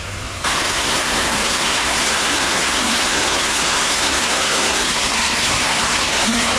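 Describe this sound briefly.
A steady rush of falling water from a garden water feature. It swells gradually.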